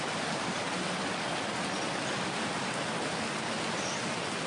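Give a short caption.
Steady rain falling, an even hiss with no let-up, with a few single drops standing out now and then.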